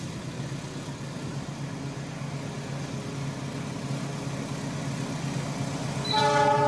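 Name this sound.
freight train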